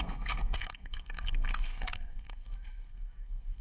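Water splashing and sloshing as a hooked cobia thrashes at the surface beside the boat. There are several sharp splashes in the first half, the biggest about a second in and again about two seconds in, over a low rumble.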